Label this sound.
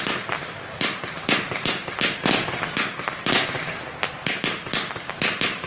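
fireworks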